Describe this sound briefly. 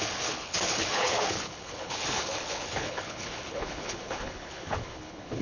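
Aluminium foil being pulled off the roll and handled, crinkling in crackly rustles.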